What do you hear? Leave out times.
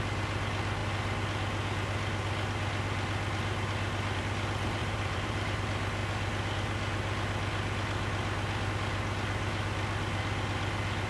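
A 2013 Detroit DD13 inline-six diesel engine running steadily at idle, holding an even speed with a strong low hum.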